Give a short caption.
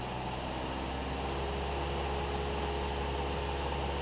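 Cessna 172's four-cylinder piston engine and propeller droning steadily in cruise, heard from inside the cabin.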